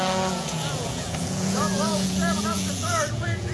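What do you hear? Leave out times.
Several race car engines running and revving as the cars race round a dirt figure-8 track, their pitch rising and falling over and over as they speed up and slow down.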